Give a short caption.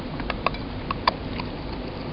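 A fox eating from a dish: scattered crunches and clicks of chewing, coming in small clusters, over a steady background hiss with a faint hum.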